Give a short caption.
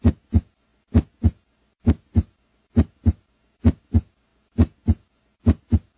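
A slow, steady heartbeat.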